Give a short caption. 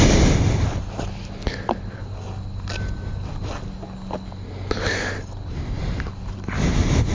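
A man breathing heavily.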